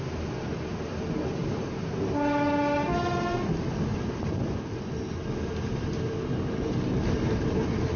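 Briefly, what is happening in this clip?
Vintage electric tram running on its track, heard from the driver's cab: steady rumble of the running gear with wheels clicking over rail joints and a few sharper knocks.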